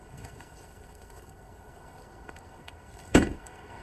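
The rear liftgate of a 2014 Mitsubishi Outlander Sport being closed, shutting with one loud thud near the end.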